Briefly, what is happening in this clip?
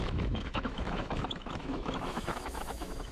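Scott Ransom mountain bike rolling fast down a dirt trail: tyres on the dirt with a dense clatter of knocks and rattles from the bike over the bumps, over a steady low rumble of wind on the microphone.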